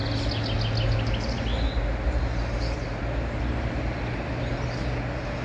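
A songbird sings one quick phrase of about a dozen high notes, stepping down in pitch and ending about two seconds in, over a steady low outdoor rumble.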